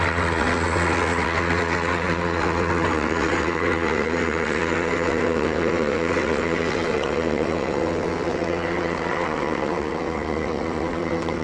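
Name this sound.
truck engine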